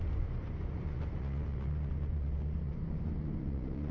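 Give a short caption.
Motorcycle engine running at a steady cruising speed, mixed with wind and road noise.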